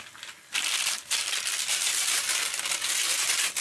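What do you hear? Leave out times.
Plastic instant-ramen packets crinkling and rustling in bursts as they are handled and torn open, with scattered light clicks and taps in between.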